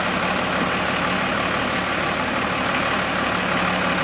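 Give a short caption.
Iveco LGV flatbed truck's diesel engine idling steadily, heard from a distance.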